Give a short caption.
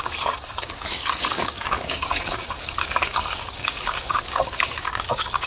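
Floured food pieces dropped into hot oil in a small camp-stove pot, sizzling and crackling as they deep-fry.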